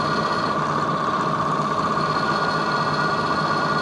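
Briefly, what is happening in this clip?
Milling machine spindle running steadily with a constant whine, driving a number 7 drill bit into aluminium; the bit is dull and barely cutting.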